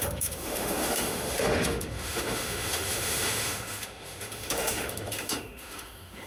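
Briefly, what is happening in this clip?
Sliding door of a steel storage shed.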